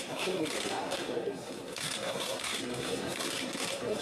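Several camera shutters clicking rapidly in overlapping bursts. They thin out about a second in, then fire almost continuously from about two seconds in.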